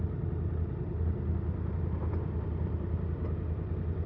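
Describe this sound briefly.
A vehicle engine idling steadily while stationary, a constant low hum with no revving.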